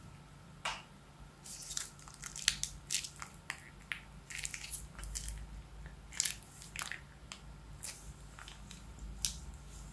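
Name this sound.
slime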